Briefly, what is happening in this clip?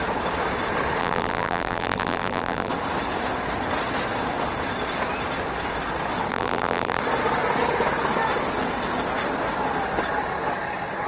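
Nilgiri Mountain Railway toy train, diesel-hauled, running along the track as heard from inside a carriage by the open window: a steady rumble and rattle of the coaches with a few light knocks.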